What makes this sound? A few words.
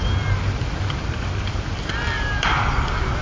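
softball bat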